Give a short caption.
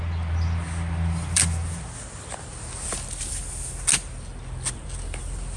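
A steel shovel digging into wet garden soil.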